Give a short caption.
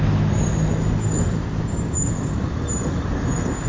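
Road traffic going past.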